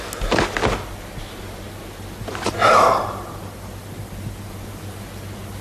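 A few light knocks about half a second in, the sharpest the loudest moment. Then a person's long sigh about two and a half seconds in, and a fainter breath near the end.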